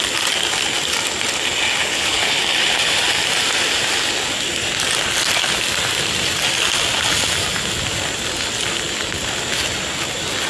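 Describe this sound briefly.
Charcoal and a leaf-wrapped mackerel sizzling softly in a cast-iron skillet while metal tongs shift the coals.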